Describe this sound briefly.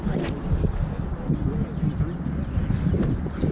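Sharp pops of pitched baseballs smacking into a catcher's mitt.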